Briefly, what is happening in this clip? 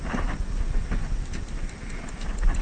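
Irregular light knocks and clicks of gear against the boat, over a steady low rumble.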